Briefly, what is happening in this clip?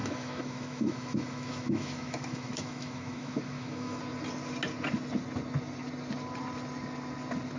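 A steady low electrical hum.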